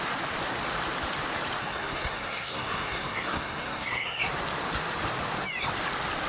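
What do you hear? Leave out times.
Otter calls: short, high-pitched squeaks and chirps.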